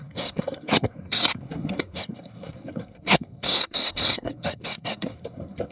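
Irregular knocks and clatter with several short squeaky scrapes, from work on a plywood wardrobe cabinet.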